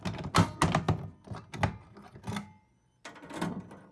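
Key turning in the reset lock of an ADT EG10L fire alarm pull station, with the station's mechanism resetting: a series of sharp clicks and thunks, several close together about half a second to a second in.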